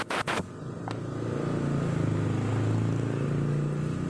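Quick blasts from a compressed-air blow gun, about four a second, clearing a blocked small port in a motorcycle's front brake master cylinder, stopping about half a second in. Then a steady low motor hum builds up and keeps running, typical of the workshop's air compressor motor starting and running.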